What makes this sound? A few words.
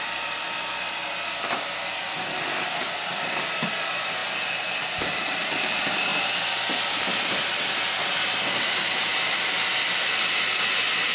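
hair dryer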